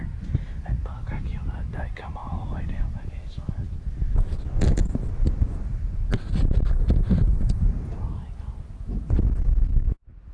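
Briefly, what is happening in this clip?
Handling noise from a camera being moved about: heavy low rumbling and rustling against the microphone, with a man whispering.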